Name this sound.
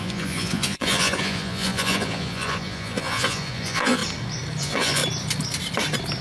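rooster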